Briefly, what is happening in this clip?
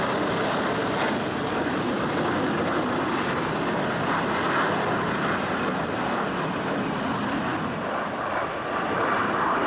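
Two Sukhoi Su-30MK2 fighters' twin AL-31F turbofan jet engines running loud as the jets fly past in formation, a steady dense roar of jet noise.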